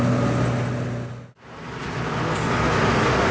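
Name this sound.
crawler carrier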